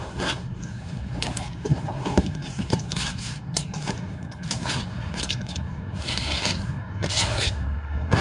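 A long-handled scraping tool dragged through a chicken coop's floor litter in repeated short strokes, scraping out old bedding. There are two louder, longer scrapes near the end.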